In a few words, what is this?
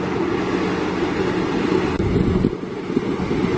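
excavator engine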